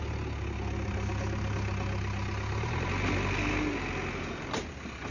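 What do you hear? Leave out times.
JCB 3DX Xtra backhoe loader's diesel engine working, its pitch rising and falling several times as the machine drives and carries soil in its front loader bucket.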